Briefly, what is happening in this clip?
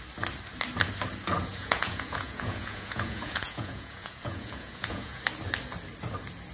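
Onions and curry leaves frying in hot oil in a small stainless steel pan, sizzling steadily, while a steel spoon stirs them and clicks and scrapes against the pan many times. This is the onion tempering for a curry, the onions turning brown.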